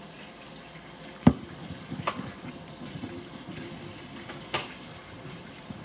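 Thick peanut butter cookie dough being stirred in a stainless steel bowl: a steady stirring noise with a few sharp clinks of the utensil against the metal bowl, the loudest a little under one and a half seconds in and smaller ones about a second and about three seconds later.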